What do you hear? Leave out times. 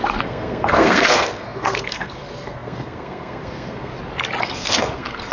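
Flowing river water with several short splashes and sloshes.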